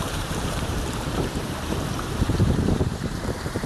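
A car driving through shallow floodwater on a road: water sloshing and splashing around the tyres and body, mixed with wind buffeting the microphone. It swells a little louder after about two and a half seconds.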